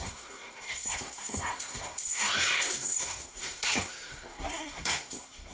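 Dogs yipping and barking in many short, sharp bursts, with a few arching whines in the second half.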